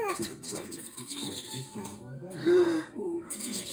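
A baby's short, high vocal calls, rising and falling. The loudest comes a little before three seconds in.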